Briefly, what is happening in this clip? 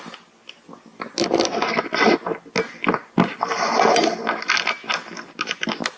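Baby monkey feeding noisily close to the microphone: quick runs of wet smacking and sucking clicks.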